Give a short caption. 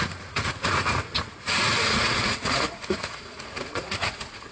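Metal utensil scraping and clicking against a cast-iron dimpled cake pan as small cakes are pried out.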